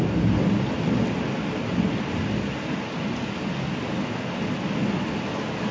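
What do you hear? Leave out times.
Heavy downpour heard from inside a house, a steady hiss of rain.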